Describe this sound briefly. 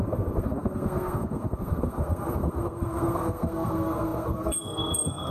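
Wind buffeting the microphone and tyre rumble of an Ariel Rider Kepler V2 e-bike running on pavement at around 20 mph, with a faint motor whine that sags a little in pitch as it slows.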